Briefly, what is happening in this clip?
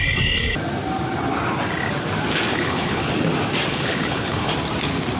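Steady chorus of insects, a continuous high-pitched pulsing trill.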